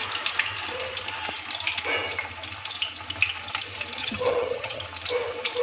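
Potato tikkis deep-frying in hot oil in an iron kadai: a steady sizzle full of small crackles and pops.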